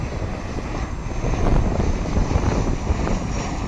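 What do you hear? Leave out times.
Flybe Bombardier Dash 8 Q400 turboprop passing low overhead on final approach.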